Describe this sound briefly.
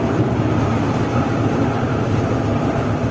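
Cabin ride noise of a ZiU-682G trolleybus in motion.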